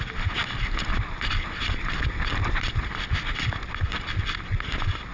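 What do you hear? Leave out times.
Mountain bike clattering down a rough forest trail: tyres on dirt and roots.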